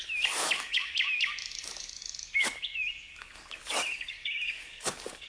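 Small hand trowel digging and scraping into damp sand, a scrape roughly once a second. Small birds chirp repeatedly behind it through the first half or so.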